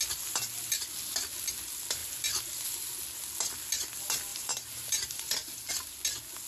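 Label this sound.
frying garlic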